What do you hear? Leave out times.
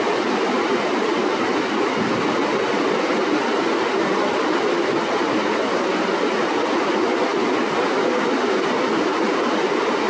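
Shallow stream flowing steadily, a constant even rush of water with no change in level.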